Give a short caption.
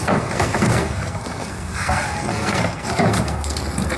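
Water from a garden hose spraying and splashing as a dog bites and chomps at the stream, with many irregular sharp splashes.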